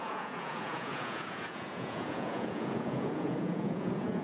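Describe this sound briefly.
Red Arrows' BAE Hawk jets passing low overhead.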